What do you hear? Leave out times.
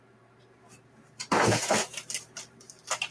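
Black plastic wrapper crinkling and rustling as it is worked open by hand, with light clicks and knocks of the hard plastic graded-card slab inside.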